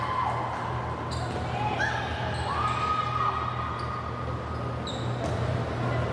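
Gym during a volleyball rally: sneakers squeak on the hardwood court in several high-pitched squeals, with a few sharp knocks over a hum and the murmur of the hall.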